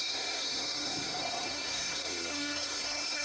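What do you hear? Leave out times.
Emcoturn 140 CNC lathe running a program under power, a steady whine of several fixed pitches that does not change as the slides feed slowly.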